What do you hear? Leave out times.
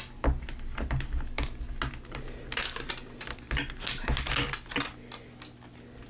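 Transfer tape and vinyl sheets being handled and peeled, making irregular crackling and clicking with a few denser crackles.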